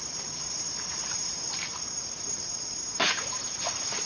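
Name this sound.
insects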